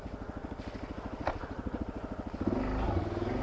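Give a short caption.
Suzuki DRZ400S single-cylinder four-stroke engine chugging at low revs over slippery roots, its firing pulses plain.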